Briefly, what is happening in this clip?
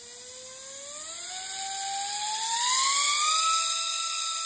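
Small brushed DC motor spinning a two-bladed plastic fan, driven by a PWM speed controller. Its whine climbs in steps as the speed knob is turned up, holds steady at full speed.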